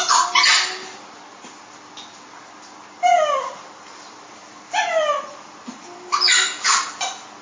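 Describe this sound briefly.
Baby macaques giving a series of short, high-pitched coo calls, several falling in pitch.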